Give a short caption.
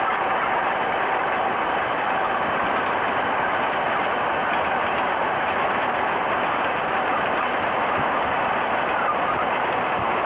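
Queensland Railways narrow-gauge diesel-hauled passenger train passing close at speed: a steady rush of wheel and rail noise as the carriages roll by, with a few sharp clicks over rail joints.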